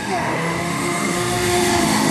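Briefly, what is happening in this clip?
Two racing motorcycles, an RXT 135 two-stroke and an RS125Fi, at full throttle. The engine note climbs in pitch as they approach.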